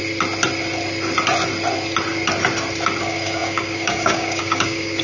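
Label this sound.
spoon stirring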